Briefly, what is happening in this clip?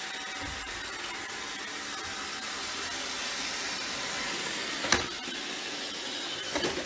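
iRobot Roomba 605 robot vacuum running: a steady whirr from its motor and brushes, broken by a few sharp knocks.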